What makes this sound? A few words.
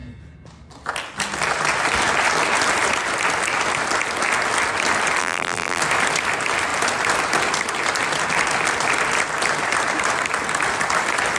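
audience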